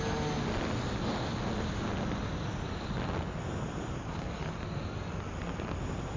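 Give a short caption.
Steady rush of wind over the onboard camera's microphone on a twin-motor electric RC plane in flight, mixed with the buzz of its motors and propellers.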